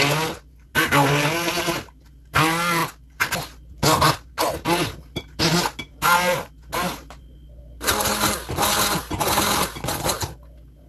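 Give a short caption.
Hand-held immersion blender pureeing fresh strawberries, run in about a dozen short on-off bursts. Its motor pitch rises and falls with the load as it chops the fruit.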